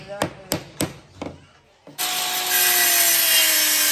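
A quick run of sharp knocks on wood, then about halfway an electric power saw comes in suddenly, cutting cabinet board with a steady whine that sags slowly in pitch.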